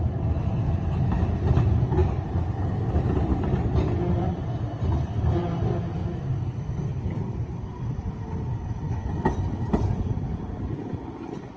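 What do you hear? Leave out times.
Modern low-floor city trams passing close by on street track.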